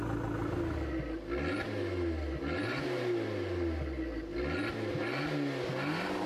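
A car engine revving hard, its pitch rising and falling in several blips with short crackles between them, then climbing steadily near the end.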